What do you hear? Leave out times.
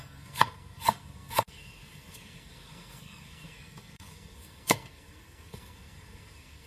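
A cleaver chopping on a wooden chopping board.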